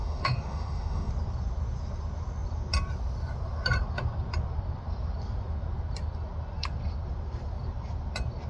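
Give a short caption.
Spoon clinking against a cereal bowl in scattered sharp, briefly ringing strikes.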